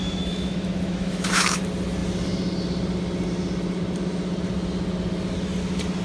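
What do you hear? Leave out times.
Robin RS-HP825 backpack power sprayer's small four-stroke engine running at a steady speed, driving the sprayer pump.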